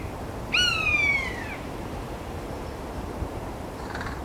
Greenwood, Mount Desert, Lee Road, Co. Cork, Ireland - Buzzards
I went exploring in the woods yesterday evening and came across this pair of Buzzards. I had to get my recorder out quickly as they called to each other above the canopy. I've seen these birds out this direction before. It's nice to see them living so close to the city. It was a very windy evening and you can hear it in the trees, and the little bit of wind noise in the mics. Recorder on a Roland-R07, internal mics. Lightly edited: low cut to reduce wind noise, and stereo width added.
Munster, Éire / Ireland, 4 May, 19:30